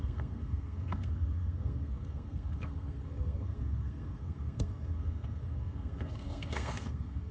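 A few light clicks and a brief rustle of hands working the plastic bleeder clip and hose on a clutch slave cylinder, over a steady low hum. The sharpest click comes about four and a half seconds in, and the rustle comes near the end.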